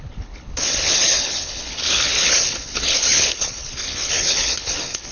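Dry fallen leaves rustling and crunching as a hand scrapes through them among stones, in several uneven swells starting about half a second in.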